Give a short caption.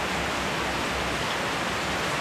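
Steady rain from a spring thunderstorm falling on leafy trees, an even hiss that holds at one level throughout.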